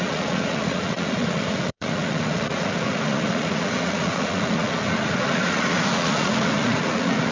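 Steady low hum inside a standing BKM 321 trolleybus, with road traffic outside the window. Cars pass close by, the loudest swelling near the end. The sound cuts out for an instant about two seconds in.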